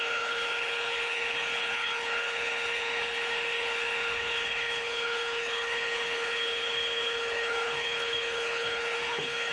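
Revlon One-Step hair dryer and styler, a paddle-brush blow dryer, running: a loud, steady motor whine over rushing air.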